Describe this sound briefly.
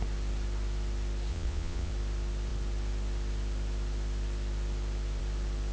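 Steady electrical hum with hiss, an unchanging low buzz like mains hum picked up by the recording setup.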